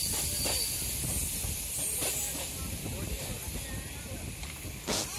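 Train running, heard from on board: a steady rumble of wheels on rail, with a high wheel squeal that cuts off just after the start and a few sharp knocks, the clearest about four and a half seconds in.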